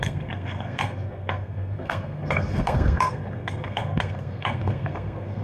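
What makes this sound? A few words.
spoon stirring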